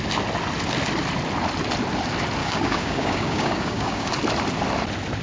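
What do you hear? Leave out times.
Open-water noise: a steady rush of wind and water with irregular sharp slaps and splashes.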